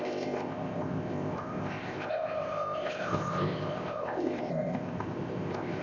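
Wolfe Ridge 35 HO gas log splitter running steadily, with a steady whine that comes in about two seconds in and again near the end, and occasional knocks of ash wood being split and handled.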